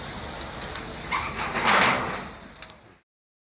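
Crackling of a fire burning wooden structures, with scattered sharp pops and a louder rushing surge about one and a half seconds in. The sound then cuts off abruptly.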